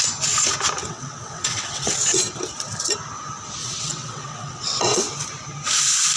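Kitchen clatter: scattered knocks and clinks of utensils and containers, with one sharp knock about four and a half seconds in and a brief hiss near the end, over a low steady hum.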